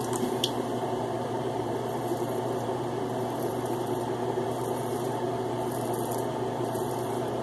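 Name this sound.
safety razor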